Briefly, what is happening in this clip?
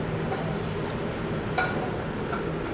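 Steady background rush of a commercial kitchen with a low hum, as from the running gas range and ventilation.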